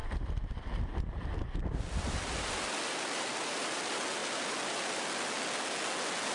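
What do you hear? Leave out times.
Wind rushing over the microphone of a wingsuit flyer's helmet camera in fast flight.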